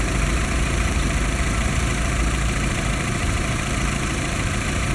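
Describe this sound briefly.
VW Golf 4's 1.6-litre AEH four-cylinder petrol engine idling steadily, run up to show that it works.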